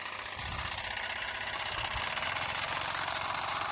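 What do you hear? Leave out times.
Miniature steam car engine running on compressed air from an airline: a rapid, steady chuffing with hissing exhaust.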